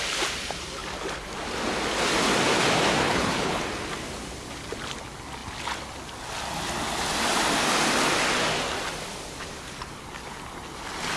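Small sea waves washing up on a pebble beach, three swells in turn, each rising and fading over a few seconds.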